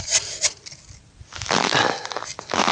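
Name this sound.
footsteps in snow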